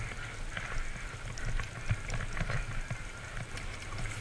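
Trek Fuel EX 8 full-suspension mountain bike riding fast down a dirt forest trail: tyres rolling over the ground, with frequent short clicks and knocks from the bike over bumps and a steady wind rumble on the microphone.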